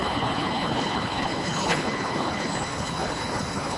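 Stockholm metro C20 train standing at the platform: a steady rumble with several high steady tones from its equipment, and a single sharp click about one and a half seconds in.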